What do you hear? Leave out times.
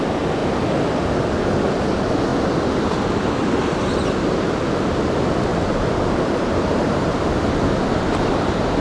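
Steady rushing of river water running over a small cascade and riffle.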